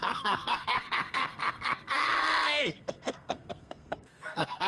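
A man laughing loudly and heartily in quick rhythmic ha-ha bursts. About two seconds in comes a long shrill shriek of laughter that drops in pitch as it ends. The laughter then goes softer for a moment before breaking out loudly again near the end.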